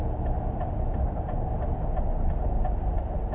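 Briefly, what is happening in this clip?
Steady drone of a lorry's diesel engine and its tyres on a wet road, heard from inside the cab.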